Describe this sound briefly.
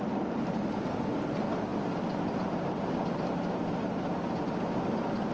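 Steady din of tannery machinery with a constant low hum.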